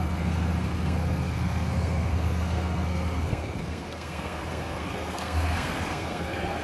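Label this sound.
asphalt paver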